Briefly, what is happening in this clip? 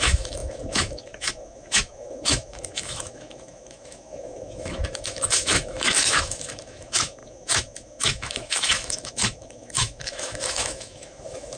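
Glossy slime being kneaded, squeezed and stretched by hand.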